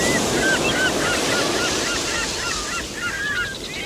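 Many short bird calls overlapping in quick succession, over a steady rush of surf and wind that eases off near the end.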